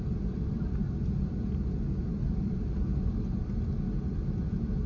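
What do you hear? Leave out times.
Steady low rumble inside the cabin of an Airbus A330-300 taxiing before takeoff, its Pratt & Whitney PW4000 engines at low power.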